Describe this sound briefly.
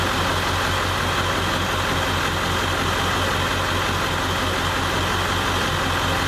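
Ford F-250's 7.3 L Powerstroke turbo-diesel V8 idling steadily during a cylinder contribution test. The truck has a miss, which the test pins on cylinder 1 (code P0263); the mechanic suspects a weak injector there.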